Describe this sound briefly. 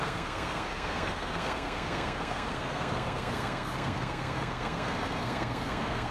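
Steady road traffic and engine noise.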